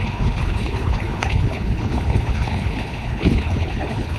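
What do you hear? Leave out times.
A carriage horse's hooves clip-clopping steadily on a wet paved street as it pulls a horse-drawn carriage, a rapid run of sharp hoof strikes over a low rumble.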